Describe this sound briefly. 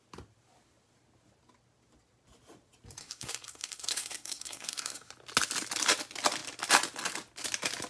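Foil trading-card pack wrapper crinkling and being torn open by hand.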